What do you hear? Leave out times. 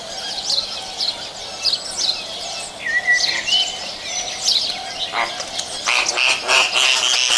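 A flock of flamingos calling: scattered short calls.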